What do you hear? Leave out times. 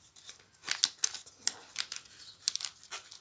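Small clear plastic bag crinkling and tearing as it is pulled open by hand, in faint, irregular crackles.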